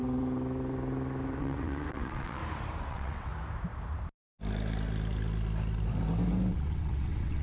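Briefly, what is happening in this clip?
Car engines running, spliced from several clips with two abrupt dropouts.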